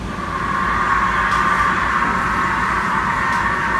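Audio of a televised dance show playing back faintly, swelling in just after the start and then holding as a steady, even wash with no speech.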